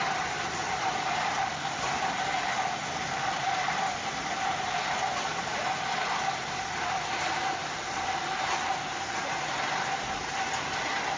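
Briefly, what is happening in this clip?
Loynds 50 kg chocolate refiner conche running, its electric gear motor turning the refiner: a steady mechanical whir with a constant mid-pitched whine.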